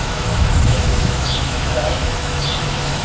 sounds right in the center of a small town. There is a restaurant in the background, someone is renovating next door, birds are singing, and somewhere a child is crying.
record by my phone poco f2